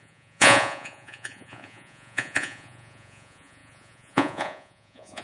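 Hammer driving a steel chisel through the hub of a VW Gol rear brake drum to knock out the old tapered bearing races: a series of irregular sharp metallic clanks. The loudest comes about half a second in and rings on after it.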